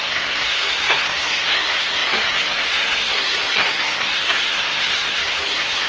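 Steady rain falling, an even hiss, with a few separate drops tapping more sharply now and then.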